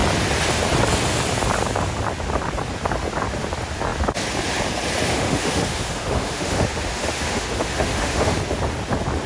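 Heavy storm surf breaking and churning, with strong wind gusting across the microphone in a dense, continuous roar.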